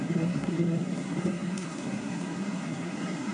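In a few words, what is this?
AC fan motor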